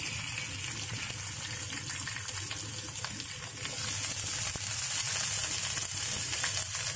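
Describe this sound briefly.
Raw chicken pieces sizzling in hot cooking oil in a nonstick wok as they are added, a steady crackling hiss with sharp spattering ticks.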